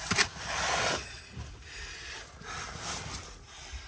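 Scuffing and rubbing of a person moving about among rocks, with a sharp knock about half a second in and a louder scrape just after it.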